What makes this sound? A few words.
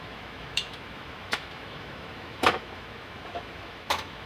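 rooster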